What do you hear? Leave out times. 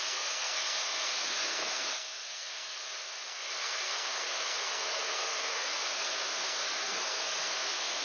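Pressure washer spraying water onto a car's door panel.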